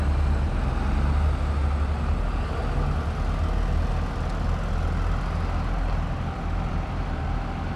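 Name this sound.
tractor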